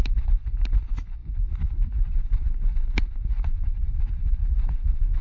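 Steady low rumble of wind and rubbing on a GoPro Hero 4 strapped to a running Shih Tzu's back, broken by irregular clicks and knocks as the camera jostles with the dog's strides.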